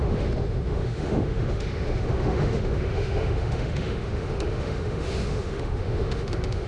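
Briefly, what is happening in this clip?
Wind buffeting a moving action camera's microphone: a steady low rumble.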